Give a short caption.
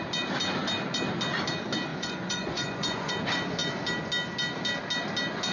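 Freight cars of a manifest train, covered hoppers and tank cars, rolling past close by, their wheels running steadily on the rails with a few brief knocks. Over it a RACO mechanical crossing bell rings with rapid, even strokes.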